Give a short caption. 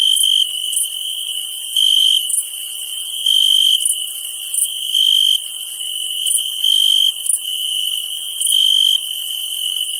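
Dusk insect chorus.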